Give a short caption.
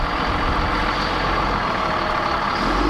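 Diesel engine of an M142 HIMARS launcher truck running as the truck drives off a cargo plane's ramp and across the tarmac.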